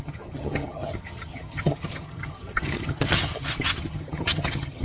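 Puppies about four weeks old, German shepherd × Belgian shepherd crosses, lapping milk from a bowl: quick, irregular wet licking clicks.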